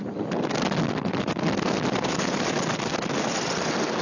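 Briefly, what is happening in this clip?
Wind buffeting the microphone over the steady run of a Suzuki DF140 four-stroke outboard and rushing water as the RIB motors along.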